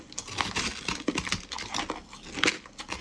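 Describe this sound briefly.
Close, crisp crunching of shaved, refrozen ice being chewed, mixed with a metal spoon scraping and scooping through the ice in a plastic tray. The crunches come thick and fast.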